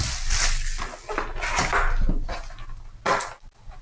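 Cellophane shrink wrap crinkling faintly as it is stripped off a trading-card box, then the box being handled and opened, with one sharp tap near the end.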